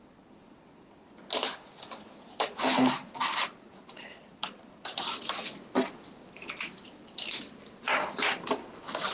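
Silent for about two seconds, then a cardboard phone-case box being opened by hand: irregular clicks, taps and short scrapes as a small tool slits the seal and the box is handled, with a longer rustling slide near the end as the box is tilted open.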